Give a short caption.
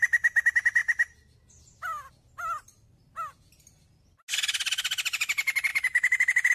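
White-crested laughingthrush calling in full voice: about five long buzzy phrases, each sliding down from a high start to a steady held note.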